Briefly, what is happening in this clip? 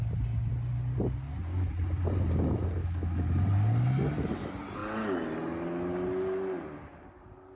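McLaren 720S's twin-turbo V8 pulling away: a steady low drone.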